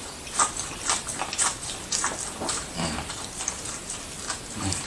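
Close-miked eating of buttered corn on the cob: kernels being bitten off the ear and chewed in quick crunching bites, about two a second. Two brief low hums from the eater come about three and five seconds in.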